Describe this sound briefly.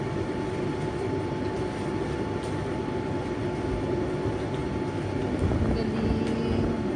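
A steady mechanical drone with a thin constant whine above it.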